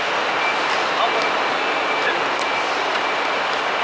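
Steady outdoor background hiss of a futsal game, with faint distant shouts from players and a couple of short, sharp ball kicks.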